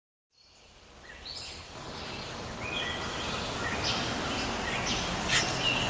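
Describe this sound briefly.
Silence.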